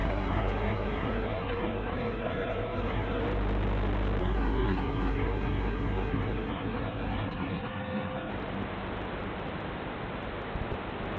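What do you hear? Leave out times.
Motors and propellers of a 90 mm FPV racing quadcopter running in flight, a steady buzz with a whine that rises and falls with the throttle.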